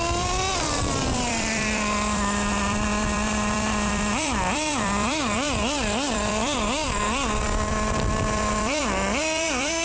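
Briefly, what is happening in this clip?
Small nitro glow engine of a radio-controlled monster truck buzzing at a high pitch.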